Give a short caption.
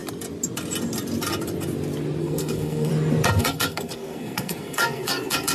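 Small hammer tapping a rusty steel sheet against a steel anvil block: sharp, ringing metallic clinks, about twenty light blows in quick irregular runs.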